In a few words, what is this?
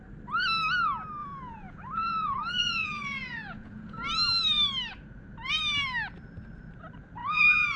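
kitten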